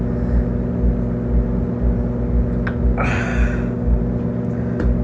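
A person drinking water from a bottle in gulps, then a click and a short breathy exhale about three seconds in, over a steady low hum.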